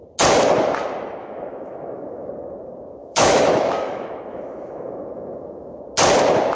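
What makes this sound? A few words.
rifle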